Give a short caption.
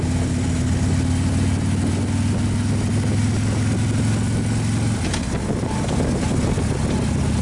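Touring motorcycle engine running under way, with wind and road noise.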